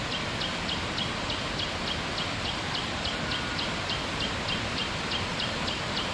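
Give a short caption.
Steady rushing water, with a rapid, evenly repeated high-pitched chirping call over it for most of the first two-thirds.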